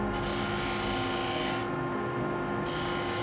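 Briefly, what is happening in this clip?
Electric disc sander running with a steady motor hum, while small pieces of wood are pressed against the abrasive disc.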